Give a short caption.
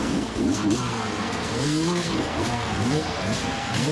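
Motorcycle engine revving up and dropping back again and again while being ridden hard.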